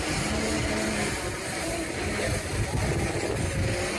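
Wind buffeting the microphone: an uneven low rumble that swells and gusts, strongest in the second half.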